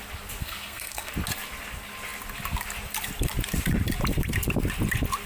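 Metal spoon stirring a fish-sauce dip in a mortar: liquid sloshing, with sharp clicks of the spoon against the bowl. The stirring gets louder and faster about three and a half seconds in.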